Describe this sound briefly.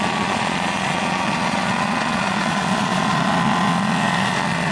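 Pickup truck engines revving hard under load as one truck strains to tow another out of a mud pit.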